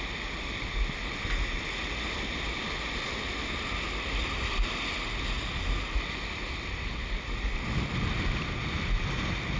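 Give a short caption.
Shallow surf washing in over a sandy beach, a steady hiss of water, with low wind rumble on the microphone.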